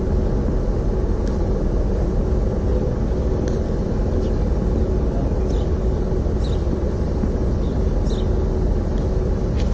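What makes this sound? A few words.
tennis rally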